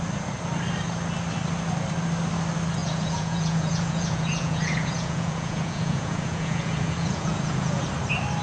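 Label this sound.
birds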